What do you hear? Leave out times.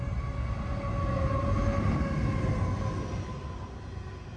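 Diesel-hauled coal train passing close.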